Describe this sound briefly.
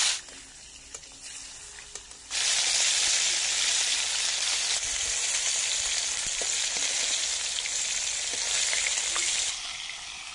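Fish pieces sizzling as they fry in hot oil in an aluminium kadai, turned with a metal spatula.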